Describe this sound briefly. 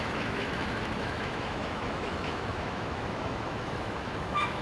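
Steady outdoor background noise on a building site, like distant road traffic.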